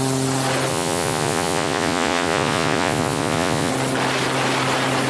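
Zenith CH701's ULPower engine and propeller at takeoff power through a short takeoff roll and steep lift-off: a steady pitched drone under a rush of wind on the outside-mounted microphone that swells from under a second in as the plane gathers speed.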